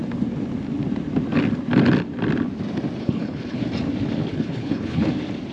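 Dog sled runners rumbling and scraping steadily over a packed snow trail as the huskies pull the sled along, with two louder scrapes a little over a second in.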